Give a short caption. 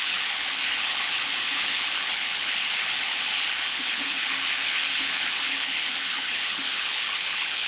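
Steady hiss of a suction fluid extractor drawing air and sludge through a thin tube from the power-steering reservoir's strainer, with a thin high whistle over it.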